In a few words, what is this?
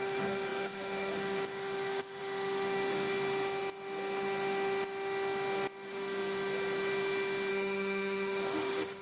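machine motor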